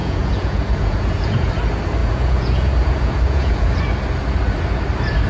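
Outdoor background: an uneven low rumble with a few faint, short bird chirps scattered through it.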